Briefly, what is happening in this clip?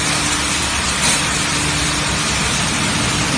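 High-pressure water jets of a touchless truck wash hissing steadily as they spray over a tanker truck, with a low mechanical hum underneath.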